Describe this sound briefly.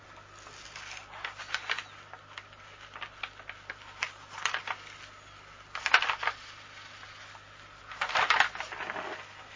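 Plastic release film on a diamond painting canvas crinkling and rustling in irregular bursts as it is peeled back by hand, with scattered small clicks and taps from handling.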